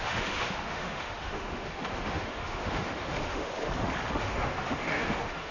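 High-water river rapids rushing steadily, with wind buffeting the microphone.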